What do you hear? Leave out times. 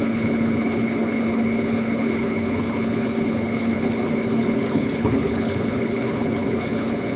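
Steady machine hum with a thin high whine from a kitchen appliance running while a lidded wok cooks on the stove.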